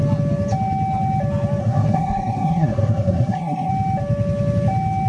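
Railway level-crossing warning alarm sounding its alternating two-tone signal, a higher and a lower tone taking turns about every two thirds of a second, which warns that a train is approaching. A steady low rumble runs beneath it.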